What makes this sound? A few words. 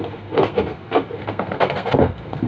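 plastic packaging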